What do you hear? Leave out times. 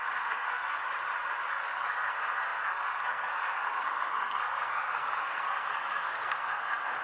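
An H0-scale model train running steadily along the layout's track, heard as a loud continuous rattle and clatter of wheels and the onboard camera rig.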